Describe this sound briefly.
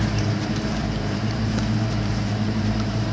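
A steady mechanical hum that holds one even pitch.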